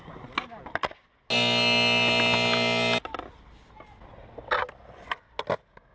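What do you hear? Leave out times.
Skateboard wheels rolling on concrete, with repeated sharp clacks of the board's tail popping and the board landing and slapping down.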